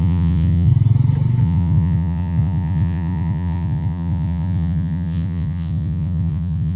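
A small engine running steadily nearby with a low drone, slowly fading over the few seconds.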